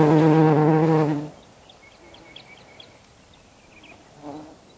Bumblebees are on the trot ! They work hard in hawthorn.
Bédouès, France, 29 April